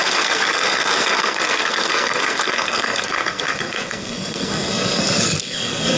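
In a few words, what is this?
applause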